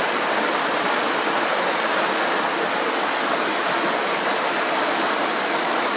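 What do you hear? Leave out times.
Shallow mountain stream running over rocks in small riffles: a steady, even rush and burble of water that does not change.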